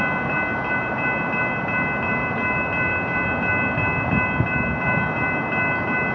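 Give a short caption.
Diesel locomotives of a loaded coal train approaching at low speed.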